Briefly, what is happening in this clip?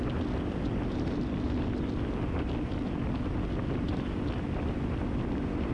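Yamaha WR250R's single-cylinder four-stroke engine running at a steady cruising speed.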